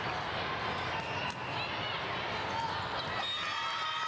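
Din of a busy indoor volleyball tournament hall: steady crowd chatter and shouted calls, with sharp volleyball impacts among them, the clearest about one and a half seconds in.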